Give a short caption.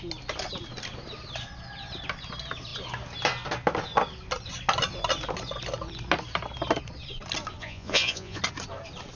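Tins of fish in tomato sauce being opened and emptied into a steel bowl: many sharp metal clicks and knocks of cans and spoons against the bowl. Chickens cluck and chirp in the background.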